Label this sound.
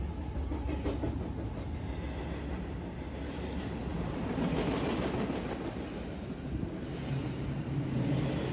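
freight train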